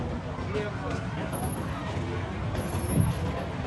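Street traffic ambience: a steady low rumble of cars and electric scooters passing, with people talking nearby. Two short, very high-pitched squeals sound in the middle.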